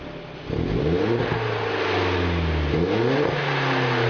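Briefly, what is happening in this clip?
Hyundai Genesis Coupe 2.0T's turbocharged four-cylinder engine, breathing through an ARK GRIP stainless cat-back exhaust with dual tips each side, revved repeatedly while standing.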